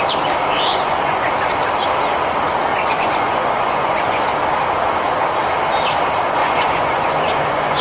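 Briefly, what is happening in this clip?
Small songbirds chirping and twittering on and off over a steady outdoor background hum.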